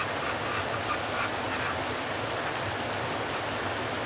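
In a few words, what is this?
stream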